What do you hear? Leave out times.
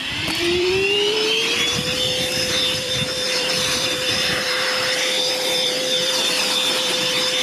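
A Parkside wet/dry vacuum's motor switched on.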